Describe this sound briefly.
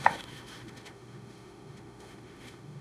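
Scissors being handled and snipping a narrow ribbon on a wooden cutting board: a few scattered sharp clicks and taps.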